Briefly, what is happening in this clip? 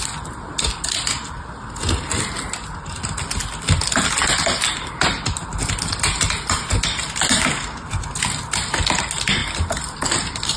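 Small knife cutting and scraping into a silver-coated bar of dry hard soap: quick, irregular crackly scrapes and clicks in short runs with brief pauses.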